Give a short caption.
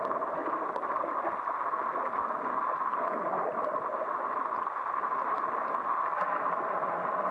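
Muffled underwater water noise picked up by a waterproof compact camera held below the surface: a steady rushing hiss.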